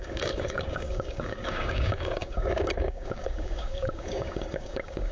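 Muffled underwater noise heard through a submerged camera: a low rush of moving water and bubbles, broken by many scattered sharp clicks and crackles.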